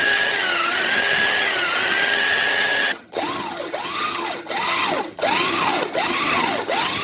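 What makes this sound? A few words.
power tool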